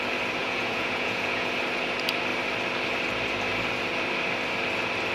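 Steady hum and water hiss of an aquarium's pump and filter running, with one light click about two and a half seconds in.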